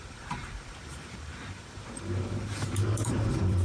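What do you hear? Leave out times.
A few faint, sharp clicks from a laptop trackpad, scattered through a near-silent room.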